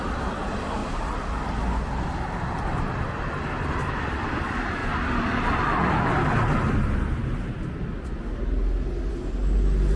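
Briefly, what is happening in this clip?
Cars passing one after another on a wet road, their tyres hissing on the wet asphalt over a low engine rumble.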